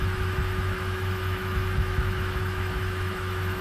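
Steady electrical hum and hiss of the recording's background, with a few faint low thumps about halfway through.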